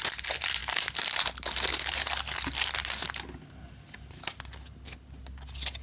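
Foil Yu-Gi-Oh booster pack wrapper being torn open and crinkled, a dense crackle for about four seconds. It then gives way to softer, scattered sounds of the cards being handled.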